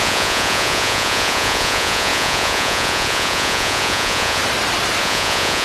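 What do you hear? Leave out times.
Heavy steady rain during a thunderstorm, slowly easing.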